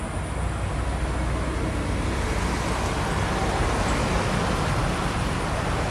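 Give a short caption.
Airbus A321neo on final approach, its jet engines giving a steady low rumble that grows slightly louder as it nears.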